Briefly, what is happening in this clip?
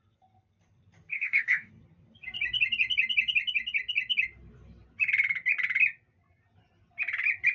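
Yellow-vented bulbul (trucukan) calling.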